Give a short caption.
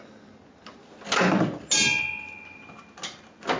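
Hand tools and metal parts being worked on under a car while its rusty exhaust hanger bolts are undone and the exhaust is lowered: scattered ratchet and spanner clicks and metal knocks.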